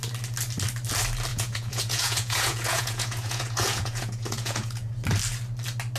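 Trading card pack's foil wrapper crinkling and tearing as it is opened by hand, a faint run of short crackles, over a steady low hum.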